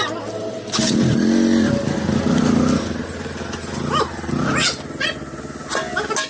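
Motorcycle engine starting about a second in and running as the bike pulls away, loudest for the first couple of seconds and then fading.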